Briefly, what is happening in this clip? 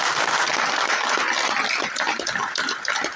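A hall audience clapping.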